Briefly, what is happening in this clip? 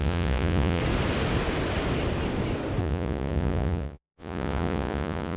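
Small waves breaking and washing up on a sandy beach, with wind buffeting the microphone as a steady rumble.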